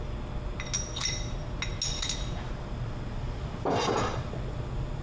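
Hard metal parts knocking together as they are handled: several sharp clinks with a brief ringing, then one louder clunk about four seconds in.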